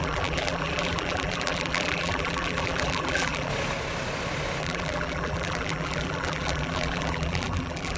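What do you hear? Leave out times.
Fire trucks' engines running steadily as they roll slowly past.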